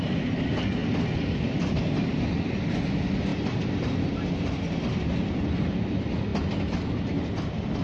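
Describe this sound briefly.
Long string of Eas high-sided open freight wagons rolling past close by, the wheels clattering over the rail joints in a steady clickety-clack.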